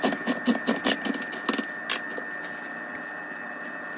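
Handheld can opener being cranked around a can's rim: a quick run of small clicks, about five a second, that stops about one and a half seconds in.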